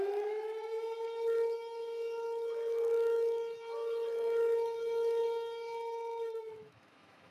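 Outdoor warning siren for the earthquake and tsunami drill. It winds up to a steady, loud wail about a second in, holds, and then cuts off near the end.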